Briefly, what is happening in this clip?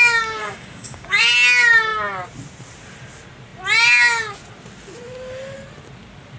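Kitten crying.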